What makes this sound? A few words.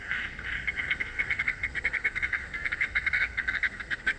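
duck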